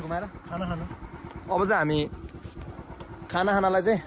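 Men's voices calling out in short spells over a motorcycle engine running underneath, with a loud rising shout about two seconds in.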